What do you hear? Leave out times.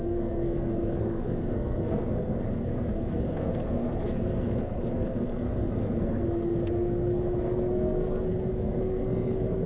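A Scania K310UB bus's 8.9-litre five-cylinder DC9 diesel and ZF Ecomat six-speed automatic drivetrain, heard from inside the cabin, running with a steady low rumble.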